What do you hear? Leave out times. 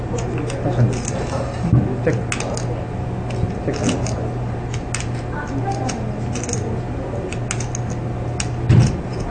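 Poker chips clicking as players handle and riffle their chip stacks: many small, sharp, irregular clicks over a low steady hum.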